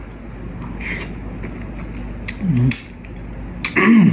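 A person eating with the mouth close to the microphone: scattered wet lip-smack and mouth clicks, and two short hums that fall in pitch, the louder one near the end.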